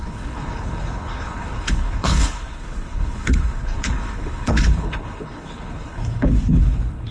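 Nails being driven into wood framing: a few sharp cracks a couple of seconds apart, at about two seconds and five seconds in and again near the end, with lighter clicks and knocks between them.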